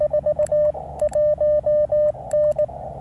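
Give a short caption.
Ham transceiver's Morse code (CW) sidetone, a steady tone near 600 Hz keyed on and off from a paddle.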